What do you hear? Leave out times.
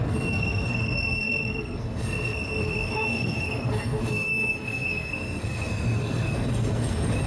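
Freight train of autorack cars rolling past, steel wheels squealing in thin high tones over the steady rumble and clatter of the cars.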